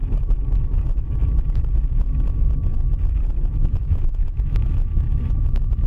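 A car's running rumble heard from inside the cabin through a dashcam microphone, dense and low, with frequent small knocks and rattles as it drives over a rough, potholed road.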